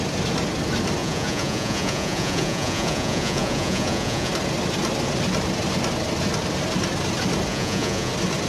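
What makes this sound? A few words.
sorting machine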